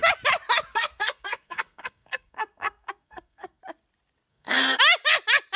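A young woman laughing hard: a quick run of high-pitched laughs, about four a second, that trail off. After a short pause for breath she breaks into a loud, high squeal of laughter followed by more quick laughs.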